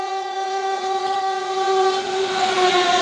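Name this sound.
freight train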